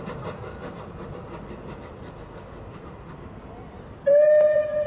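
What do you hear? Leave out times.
Steam-hauled passenger train running past with a steady rumble and rapid beats.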